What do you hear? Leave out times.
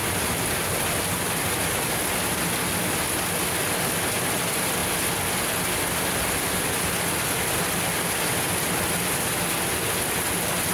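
Heavy rain pouring steadily onto the street and porch.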